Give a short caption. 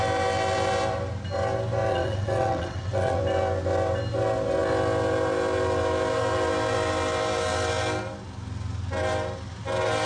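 CSX freight diesel locomotive's air horn sounding a chord of several notes in a series of long blasts for the grade crossing, broken by short gaps, over the locomotive's steady low engine rumble as the train approaches and passes.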